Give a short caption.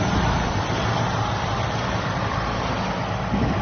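Loaded diesel semi truck with a dump trailer rolling slowly past to proof-roll a dirt pad.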